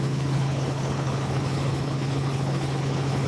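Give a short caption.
Cabin noise of a Robinson R44 helicopter in flight: the engine and rotor make a loud, steady low drone.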